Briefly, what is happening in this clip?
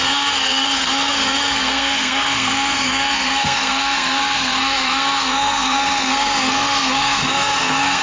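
LEGO electric motor and Technic gear train running a model cakewalk ride: a steady whir whose pitch wavers up and down in a quick, even cycle as the mechanism turns.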